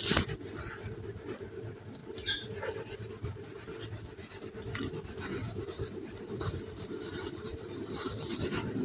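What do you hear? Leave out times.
An insect chirping in a high, rapid, even pulse, with a few faint clicks.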